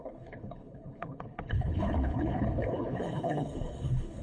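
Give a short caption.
Underwater sound of a scuba diver breathing through a regulator.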